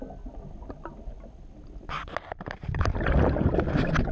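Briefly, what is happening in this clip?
Scuba diver breathing through a regulator underwater.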